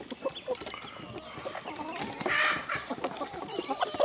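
A flock of hens and young roosters clucking and calling close by, with a louder, noisier burst about two and a half seconds in.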